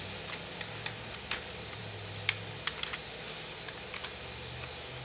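Scattered, irregular clicks of computer keys and a mouse during spreadsheet data entry, about a dozen over the few seconds, over a faint low hum.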